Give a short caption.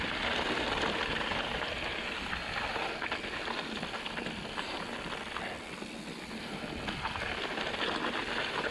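Riding noise from a mountain bike descending a dirt trail: wind buffeting the camera microphone over the rumble and rattle of tyres and bike on rough ground.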